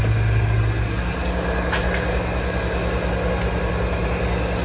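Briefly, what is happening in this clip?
Steady low machinery hum.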